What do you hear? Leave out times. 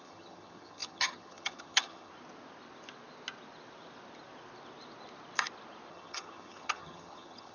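Allen key turning in the handlebar stem's faceplate screws as they are tightened down: a dozen or so sharp metal clicks at uneven intervals.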